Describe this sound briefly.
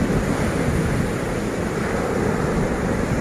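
Sea surf breaking and washing up a sandy beach, a steady rushing wash, with wind buffeting the microphone.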